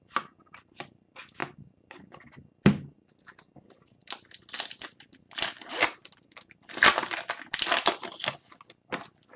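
Hockey card pack wrapper being torn open and crinkled by hand, with cards handled. Light rustles and taps at first, then a run of tearing and crinkling in the second half, the loudest part.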